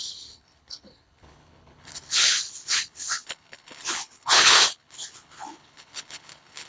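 Crinkly paper wrapped around a plant pot rustling in several short bursts as the pot is handled and adjusted on a table, the loudest near the end; a hiss fades out in the first half second.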